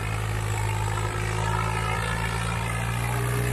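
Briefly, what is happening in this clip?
Diesel tractor engine running hard under load, hauling a loaded trolley through soft sandy soil. The engine speed rises and falls, and the sound changes abruptly a few times.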